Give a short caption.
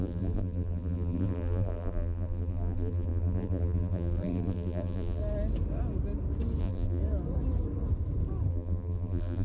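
Steady low rumble of a car's engine and road noise heard from inside the cabin while driving, with a voice over it at times.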